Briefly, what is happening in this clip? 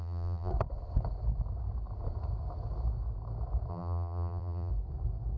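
Wind buffeting the microphone and road rumble from a bicycle being ridden, a steady low rumble with scattered knocks and clicks.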